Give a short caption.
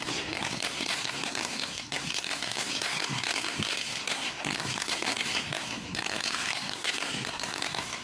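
Fireworks going off in a long, dense crackle of rapid pops.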